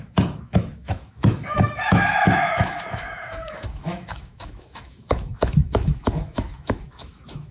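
A large kitchen knife stabbed again and again into a raw beef leg, each thrust knocking on the wooden cutting board, about three a second with a short pause past the middle. A rooster crows once, about one and a half seconds in.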